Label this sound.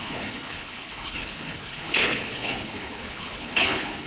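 manure scraping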